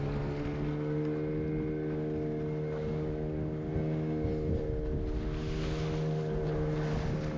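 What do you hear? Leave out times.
Fishing boat's engine running steadily at a constant speed while the boat is under way.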